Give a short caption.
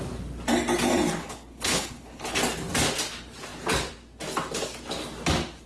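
A kitchen utensil drawer being rummaged through: metal utensils clattering and rattling.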